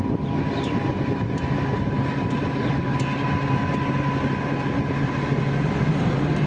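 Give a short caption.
Steady running noise of a three-wheeled auto-rickshaw cruising on an open road, heard from inside: road and wind noise with a steady hum and whine from the drive.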